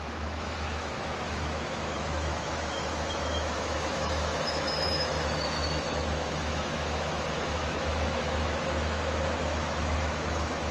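X72500 diesel multiple unit moving slowly past at low speed: a steady, deep diesel engine rumble with wheel and rail noise, growing slightly louder.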